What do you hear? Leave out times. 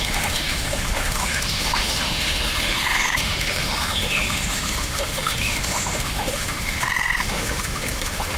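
A fly buzzing in two long stretches over a background of insect chirring, with a few short high chirps.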